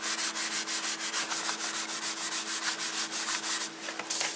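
Paper towel rubbed quickly back and forth over a vinyl chalkboard label, about five soft strokes a second, stopping near the end. The label is being dried after its chalk ink was wiped off, ready to be written on again.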